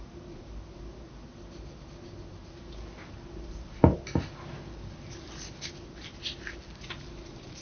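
Two sharp knocks about three and a half seconds in, then light clicks and rubbing as nitrile-gloved hands handle and roll a cocoa-dusted chocolate truffle piece.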